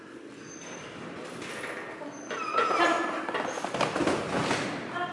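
An indistinct voice calling out briefly, about two and a half seconds in and again near the end, in a large echoing hall, over the light thuds of a handler and dog running across the matted floor.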